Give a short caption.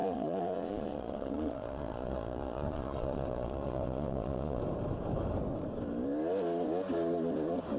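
Enduro dirt-bike engine being ridden over rough trail, its pitch rising and falling constantly as the throttle opens and closes.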